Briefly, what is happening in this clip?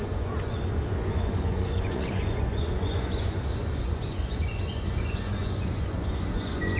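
Outdoor harbour ambience.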